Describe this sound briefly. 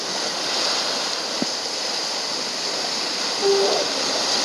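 Waves and surf washing steadily on a shore.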